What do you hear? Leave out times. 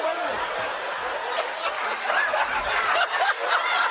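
Studio audience laughing, many voices at once.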